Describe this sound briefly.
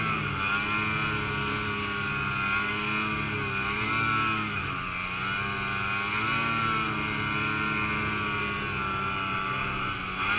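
Snowmobile engine running under way through deep snow, its pitch rising and falling again and again as the throttle is worked.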